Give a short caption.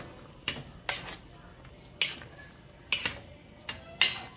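Metal turner scraping and clinking against the side of an aluminium pot while ground corned beef is stirred.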